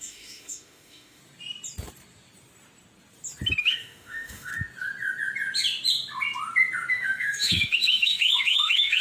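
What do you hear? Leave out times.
Ruby-throated bulbul (kutilang emas) singing in bursts.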